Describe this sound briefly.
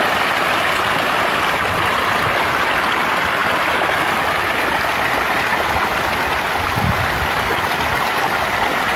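Steady churning splash of a dense school of fish thrashing at the water's surface as they feed.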